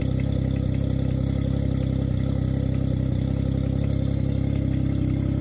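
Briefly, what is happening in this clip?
Can-Am Ryker Rally's three-cylinder Rotax 900 ACE engine idling steadily through a Brannon King aftermarket exhaust with its baffle fitted.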